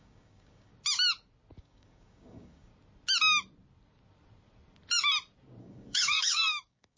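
A squeaky toy squeezed five times, giving short high-pitched squeaks. The fourth squeeze is longer, a run of quick squeaks.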